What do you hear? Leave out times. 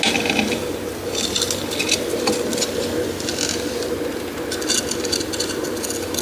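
Djungarian hamster scrabbling at its clear plastic cage.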